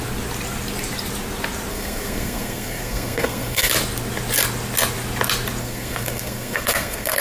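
Kitchen shears snipping through the inside of a crab's top shell, a run of about ten sharp cracking snips starting a few seconds in.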